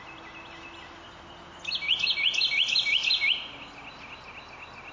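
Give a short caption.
Carolina wren singing.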